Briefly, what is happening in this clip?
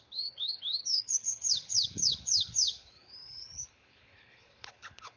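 Caged sanhaço tanager singing: phrases of quick, high, squeaky notes.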